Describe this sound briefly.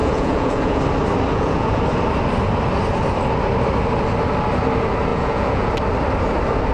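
Steady city street noise: a continuous low rumble of traffic and idling engines with a faint steady hum.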